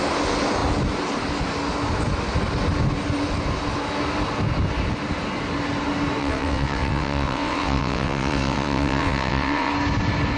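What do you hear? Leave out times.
Boeing 737 airliner's jet engines at takeoff thrust as it lifts off and climbs out, a loud steady rushing noise with a steady hum, mixed with gusty strong wind buffeting the microphone.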